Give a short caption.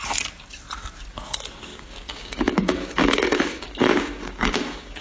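A person biting and chewing hard, clear ice, close to the microphone: a dense run of sharp cracks and crunches as the chunks break between the teeth.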